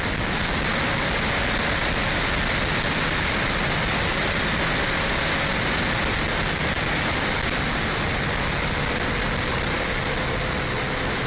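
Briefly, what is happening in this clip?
Wind rushing over an uncovered camera microphone on a moving Yamaha FZ1 motorcycle, loud and steady, with the bike's inline-four engine running underneath at a fairly constant note that drifts a little in pitch.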